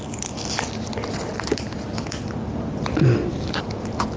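A small plastic seasoning sachet being torn open with the teeth and fingers, crinkling in short irregular crackles, with a brief grunt-like voice sound about three seconds in.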